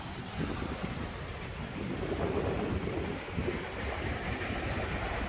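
Waves breaking and washing up onto a stony shore, with wind buffeting the microphone as a low rumble.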